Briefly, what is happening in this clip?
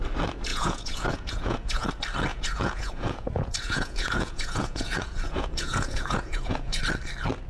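Crushed ice being chewed close to the microphone: a fast, steady run of crisp crunches.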